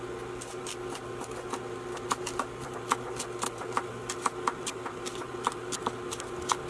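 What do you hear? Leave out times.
Knife chopping celery on a hard cutting surface: quick, sharp taps of the blade.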